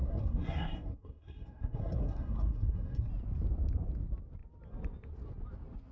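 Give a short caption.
Voices shouting and calling out across an outdoor football pitch.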